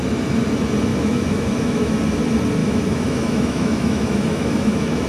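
Protemp diesel heater cannon running steadily, its burner and fan giving an even, continuous noise with a low hum.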